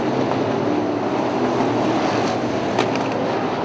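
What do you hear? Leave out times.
A pack of Outlaw Street stock cars racing around a dirt oval: several engines running hard at once in a steady, loud din, their pitches shifting as cars pass.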